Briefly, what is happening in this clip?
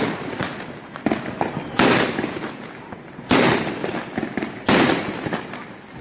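Mortar-type aerial firework shells bursting overhead.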